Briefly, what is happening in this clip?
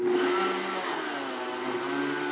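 Blendtec blender puréeing a jar of watermelon chunks.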